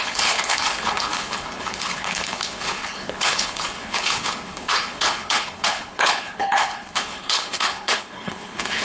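Plastic zip-lock bag crinkling as it is handled. Then a wooden rolling pin pounds Oreo biscuits inside the bag in a quick run of about a dozen sharp knocks, crushing them. After that comes a softer rustling crunch as the pin rolls over the bag.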